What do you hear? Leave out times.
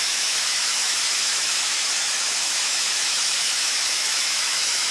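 Sponge-media blasting nozzle running continuously: a loud, steady hiss of compressed air and sponge abrasive striking painted wooden planks, with a steady high whistle running through it.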